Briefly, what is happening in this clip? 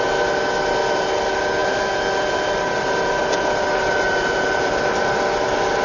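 MD500 helicopter's turbine and transmission heard from inside the cockpit: a steady whine of several high tones over a noise haze, unchanged through the approach and landing.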